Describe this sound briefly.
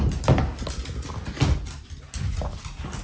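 Small dogs' claws clicking and tapping on a wooden floor as they move about, a few irregular clicks and knocks.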